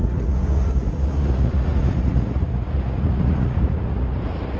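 Wind rushing over the microphone of a camera mounted on an electric motorcycle riding at road speed, with tyre and road noise. It is a steady roar with no engine note standing out.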